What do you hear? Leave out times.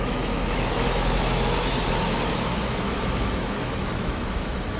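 Outdoor wind buffeting the microphone, with the steady rush and rumble of road traffic passing.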